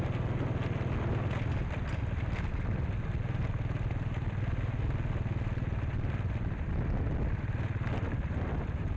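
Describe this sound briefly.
Motorcycle engine running steadily on a rough dirt trail, with constant rattling and knocking from the bumps.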